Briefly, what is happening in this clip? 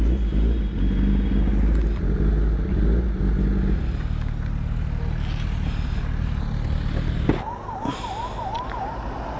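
Kawasaki ZX-10RR inline-four with its exhaust baffle removed, running fully open while riding: the engine pulls with its pitch climbing and stepping down a few times under heavy wind rush.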